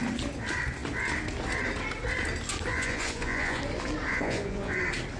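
A crow cawing over and over in a steady series, about two caws a second.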